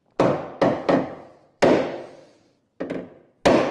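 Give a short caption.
Hammer blows on the MGA's rear body panel, straightening crash damage. A few single strikes.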